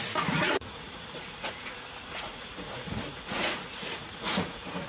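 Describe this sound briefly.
Crab chili paste frying in a steel wok: a metal spoon scrapes and stirs it with repeated strokes over the sizzle.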